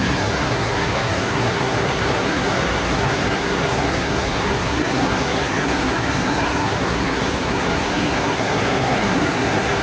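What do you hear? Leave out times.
Coleman Hanna Water Wizard touchless in-bay car wash running its cycle: a loud, even rushing noise that holds steady without a break.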